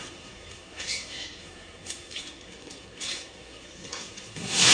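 Objects being handled and shifted by hand: light rustles and small knocks over a faint steady hum, then a louder scraping rush near the end.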